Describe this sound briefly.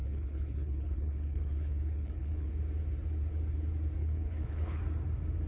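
1981 Toyota Carina heard from inside the cabin while driving.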